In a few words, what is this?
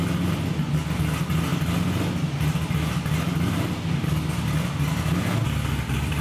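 truck engine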